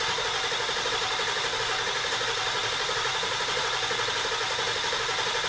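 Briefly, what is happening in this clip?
Ford 7.3 Powerstroke V8 turbo-diesel being cranked over on the starter in two long runs with a short pause between, a steady whirring drone.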